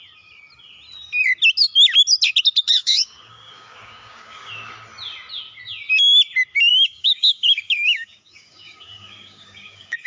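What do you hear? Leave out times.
Oriental magpie-robin singing continuously: a fast, varied run of whistled and chattering phrases, broken several times by loud, rapid rattling bursts.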